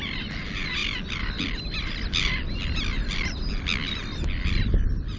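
A flock of seabirds calling: many short, falling, overlapping squawks over a steady low rumble.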